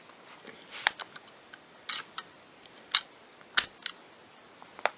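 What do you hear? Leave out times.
Small metal wrench clicking and scraping on the nuts that clamp a copper-wire tip to a soldering gun's terminals as they are tightened: a dozen or so sharp, irregular metal clicks.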